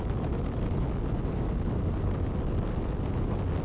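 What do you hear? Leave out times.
Wind buffeting the microphone on a Hero XPulse 200 motorcycle ridden at speed, with the engine and road noise underneath as a steady low rush.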